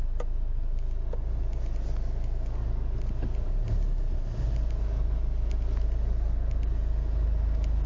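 A car being driven, heard from inside the cabin: a steady low engine and road rumble with a few light ticks, and a brief change in the rumble about four and a half seconds in.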